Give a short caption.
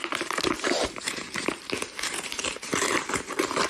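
Brown paper padded mailer envelope being torn open and crumpled by hand.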